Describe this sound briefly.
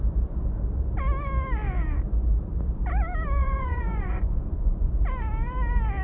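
Puppies whining and crying.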